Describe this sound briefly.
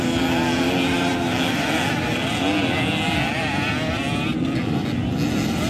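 Several motocross bikes racing on a dirt track, their engines revving up and falling back again and again as they ride the course, one over another.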